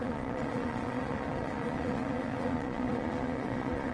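Inoue Seisakusho three-roll mill running steadily, its frequency-controlled drive motor giving a constant hum with a steady whine.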